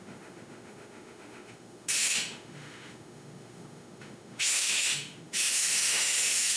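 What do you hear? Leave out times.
Compressed-air blow gun blasting air in three bursts: a short one, another.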